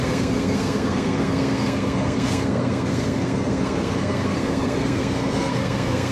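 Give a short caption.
Large diesel engine of a fire engine running steadily: a constant, unchanging drone with a few faint clicks over it.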